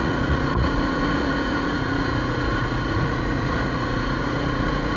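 Motorcycle engine running steadily, with one short knock about a second in.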